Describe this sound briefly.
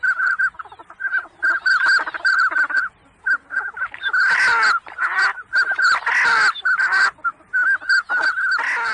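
A 3D-printed pintail duck whistle call being blown in a quick run of short, high whistle notes at one pitch, with several louder warbling trills mixed in.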